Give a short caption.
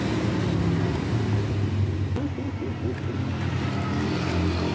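Motor vehicle engine running nearby, a low rumble that swells and fades slowly.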